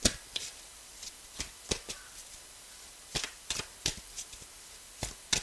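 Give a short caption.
Tarot cards being shuffled by hand.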